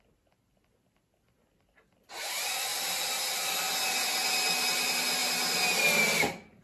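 Cordless drill-driver driving a greased 60 mm screw into a timber strut: the motor starts about one and a half seconds in, runs steadily for about four seconds, drops slightly in pitch near the end and cuts off suddenly.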